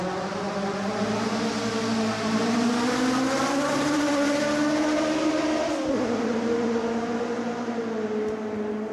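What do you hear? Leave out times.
Rally car engines at full throttle, each rising in pitch through the gears with sudden lifts off the throttle in between.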